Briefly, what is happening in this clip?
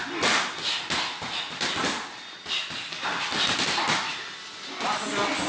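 Boxing gloves landing punches in sparring: an irregular run of sharp slaps and thuds.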